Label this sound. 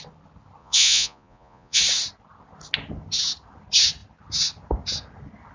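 insect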